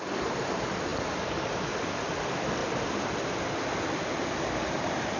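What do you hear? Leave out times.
Shallow rocky river rushing steadily over stones and small cascades.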